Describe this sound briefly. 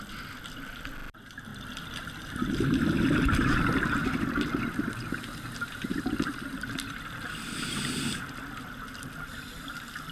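Underwater sound picked up through a diving camera's housing: a scuba diver breathing on a regulator.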